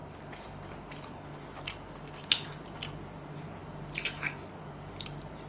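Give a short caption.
Close-miked eating of chowmein noodles: chewing with many short wet clicks and smacks from the mouth, scattered irregularly, over a faint steady low hum.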